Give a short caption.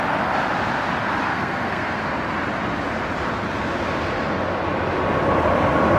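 Boeing 777-300 airliner's twin turbofan engines at takeoff thrust.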